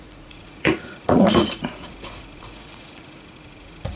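Clear acrylic stamp block handled on a hard craft surface: a sharp tap about a second in, then a louder, brief clattering clink, followed by a few faint ticks.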